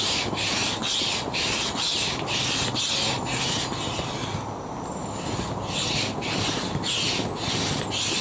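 Hand-operated stirrup pump with a pressure gauge inflating an inflatable kayak: rhythmic rushes of air through the pump and hose at about two strokes a second, with a short pause about four seconds in. The kayak's chambers are being pumped up to about 1.5 on the pump's gauge.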